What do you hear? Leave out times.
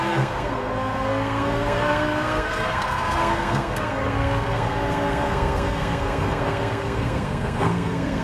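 Lamborghini Gallardo Super Trofeo race car's V10 engine heard from the cockpit through a sequence of corners.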